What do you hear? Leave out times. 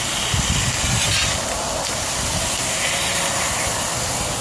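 Shrimp, sliced beef and vegetables sizzling steadily in oil on a hot Blackstone steel flat-top griddle.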